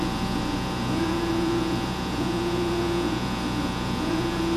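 Steady electrical mains hum and buzz, with a faint higher tone that comes and goes about four times.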